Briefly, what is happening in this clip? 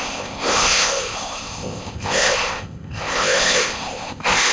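Hand-held cordless drill run in about six short trigger bursts, its motor pitch rising and falling with each one. The drill is spun as a thin twist bit is fitted into its chuck.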